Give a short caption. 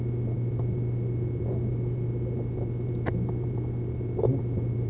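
A steady low hum with thin high whines over it, unchanging throughout.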